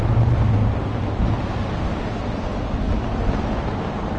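Steady hiss of rain and wind heard from under an umbrella, with a low rumble that fades about a second in.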